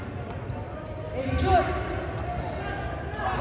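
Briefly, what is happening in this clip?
Basketball game in a large gym: a ball bouncing on the wooden court, with a few sharper, louder knocks, and players and spectators calling out throughout.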